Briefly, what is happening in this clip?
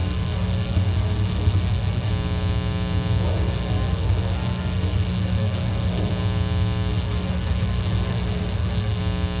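Loud, steady electrical mains hum: a buzz made of many evenly spaced overtones that does not change, typical of a ground loop or interference in the audio feed.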